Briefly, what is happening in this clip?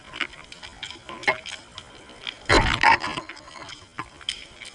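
Underwater sound picked up by a submerged camera: a steady faint crackle of scattered clicks.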